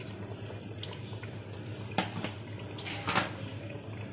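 Pot of chicken curry with spinach purée simmering on the stove: a steady low hiss with faint bubbling ticks, and two soft pops about two and three seconds in.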